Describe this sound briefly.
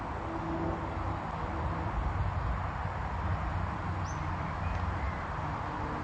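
Outdoor ambience of wind rumbling on the microphone.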